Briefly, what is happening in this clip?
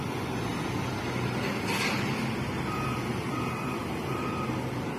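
A heavy diesel engine running steadily.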